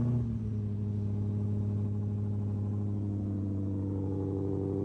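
Supercharged 5.2-litre V8 of a Ford Raptor R firing up, flaring briefly and then settling into a steady fast idle.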